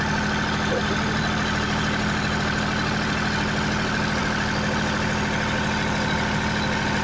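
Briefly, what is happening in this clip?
Perkins diesel engine of a 40 kVA generator set running steadily at constant speed: an even hum with a faint whine above it, heard with the soundproof canopy's door open.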